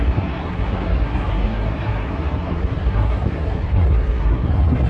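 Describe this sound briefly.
Stone-crushing plant heard from a distance: a steady low machinery rumble mixed with wind on the microphone.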